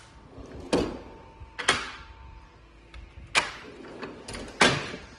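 Four sharp metal clacks, each with a short ring, as hand tools and the steel drawers of a Snap-on Epiq roll-away tool box are handled.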